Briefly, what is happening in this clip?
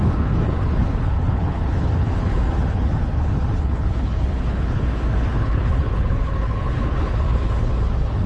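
A car driving, heard as a steady low rumble of road and engine noise with no change in pace.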